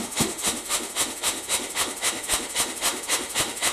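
Reiter KB1 pneumatic power hammer's compressor running under power, clacking evenly at about four strokes a second as the freshly fitted spring-loaded valve ring lifts and seats with each piston stroke; the machine is switched off and stops abruptly at the end.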